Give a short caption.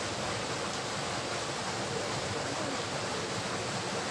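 Steady rush of flowing water in a small stream channel.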